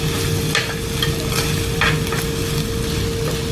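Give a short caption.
Spicy stir-fry and rice sizzling in a hot skillet on a tabletop burner as a metal spoon and chopsticks chop and stir it into kimchi-style fried rice, with occasional sharp scrapes and clinks against the pan.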